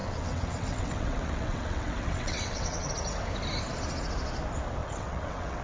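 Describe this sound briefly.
Birds singing and calling.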